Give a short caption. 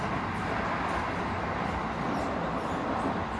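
Keisei 3000 series electric commuter train running between stations: a steady rumble of wheels and running gear.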